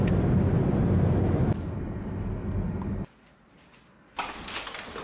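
Steady low rumble of road and engine noise inside a moving car's cabin, dropping in level about one and a half seconds in and cutting off a little later. After about a second of quiet come short knocks and rustles of things being handled in a room.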